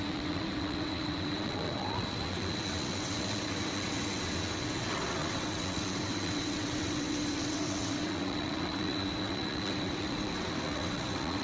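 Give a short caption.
Plastic sheet extrusion line and its auxiliary machinery running: a steady mechanical drone with a constant low hum and a thin high whine.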